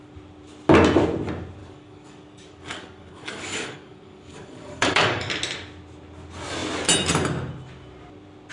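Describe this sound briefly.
Wooden frame pieces being knocked and set down on a wooden bench, in separate sharp knocks with scraping and handling between them.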